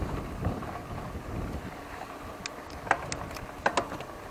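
Mountain bike riding over a trail: a steady low rumble of wind buffeting the microphone, with a cluster of sharp rattles and clicks from the bike between about two and a half and four seconds in.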